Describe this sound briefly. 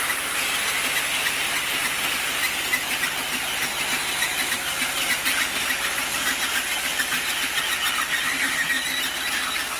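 Powered roller screed running: its motor-driven tube spins as it is pulled over wet concrete, making a steady, high, hissing sound.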